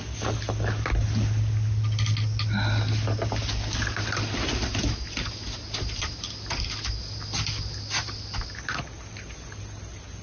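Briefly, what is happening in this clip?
A cat crunching dry kibble from a tray.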